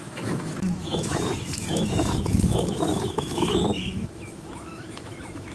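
Stone rollers rocked back and forth on stone grinding slabs (ammikkal), grinding dried red chilli and other spices: a rough, rolling scrape of stone on stone. It drops to a softer level about four seconds in.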